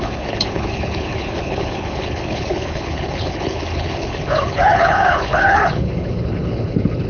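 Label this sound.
rooster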